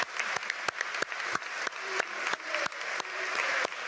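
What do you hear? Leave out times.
Delegates applauding in a large hall.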